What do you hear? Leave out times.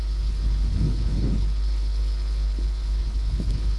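Steady low electrical hum, mains hum picked up on the recording.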